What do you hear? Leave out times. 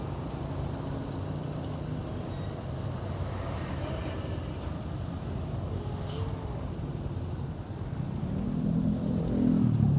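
Motorcycle riding in traffic: steady engine and road noise.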